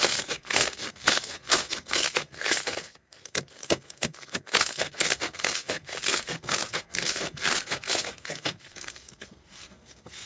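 Thick slime being squeezed and kneaded by hand, making a run of crackling squishes about two a second. Near the end it turns to a softer, steadier rustle.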